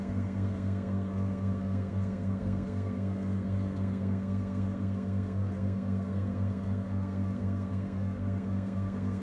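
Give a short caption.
Reef aquarium pumps and equipment humming steadily: a deep electrical hum with a quick, regular pulsing, over a faint wash of moving water.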